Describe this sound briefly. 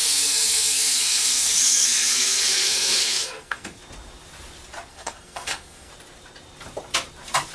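Aerosol can of expanding flotation foam spraying into a float tube.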